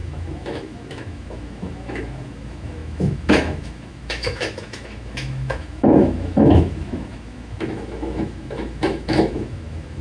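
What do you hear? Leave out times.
Plastic clicks and rattles from handling a camera and a tripod's pan head.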